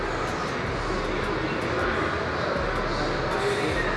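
Steady, even background hiss of a large gym's room noise, with no distinct knocks or clanks.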